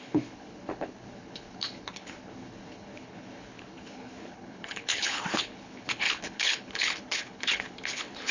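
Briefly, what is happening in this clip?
Clicks and rattles of a cheap shotgun microphone being handled as a battery goes into its battery compartment and the tube is screwed back together, in two bursts of rapid clicking.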